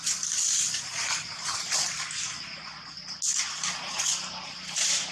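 Leaves and thin branches rustling and crackling in irregular bursts as a young macaque climbs a sapling, the sharpest crackles in the second half. A steady high-pitched background whine runs underneath.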